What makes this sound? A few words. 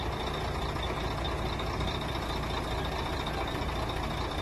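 truck engine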